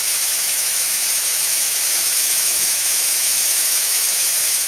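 Waterfall pouring into a pool: a steady rush of falling water that cuts off shortly before the end.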